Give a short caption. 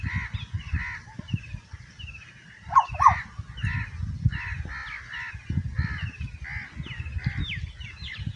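Crows cawing over and over, several birds calling over one another, over a low rumble on the microphone.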